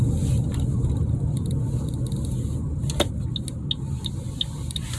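Steady low road and engine noise inside a moving car's cabin. About three seconds in there is a single sharp click, followed by a run of faint, regular ticks at about two or three a second.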